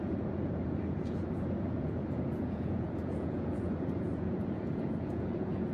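Airliner cabin noise in flight: a steady low drone of the engines and rushing air, heard from inside the passenger cabin.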